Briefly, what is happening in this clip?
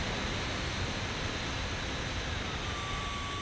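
Electric motor and propeller of a Multiplex Fun Cub model plane, heard from a camera on board.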